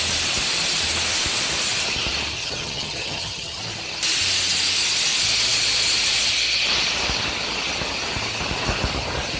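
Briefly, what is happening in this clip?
Aluminium stovetop pressure cooker whistling: steam blasting out past the weight valve in a loud hissing whistle.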